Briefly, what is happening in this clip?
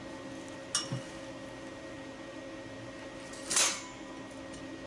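Scattered metal clanks and knocks as a stainless steel exhaust pipe and tools are handled on a steel welding table, over a steady machine hum.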